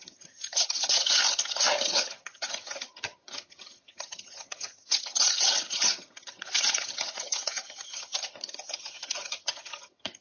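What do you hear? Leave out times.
Foil wrappers of 2020 Panini Optic football card packs crinkling and tearing as they are handled and ripped open by hand, in repeated short bursts.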